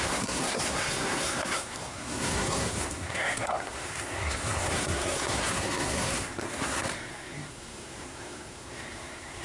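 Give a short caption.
7mm-08 hunting rifle fired at a mule deer.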